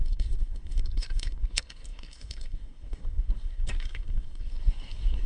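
Baitcasting rod and reel being handled: a few sharp clicks and light metallic rattling, over a steady low rumble of wind on the microphone.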